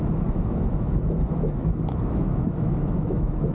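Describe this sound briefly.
Steady low rumble of engine and road noise inside the driver's cab of a Volvo B11R coach cruising on a highway.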